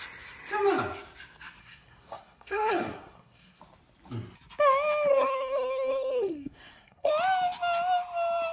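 A small Yorkshire terrier howls twice, each long howl holding a steady pitch and then dropping away at the end. Before the howls come a few short, falling voice sounds.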